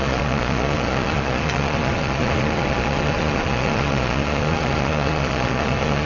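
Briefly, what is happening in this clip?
John Deere 8100 tractor's six-cylinder diesel running steadily under load, heard from inside the cab.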